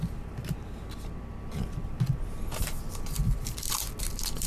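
Foil wrapper of a 2023 Panini Legacy football card pack crinkling and crackling in the fingers as it is gripped to be torn open, after a few soft clicks of cards being handled. The crinkling starts about three seconds in and is loudest near the end.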